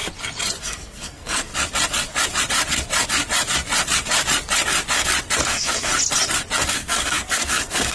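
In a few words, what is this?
saw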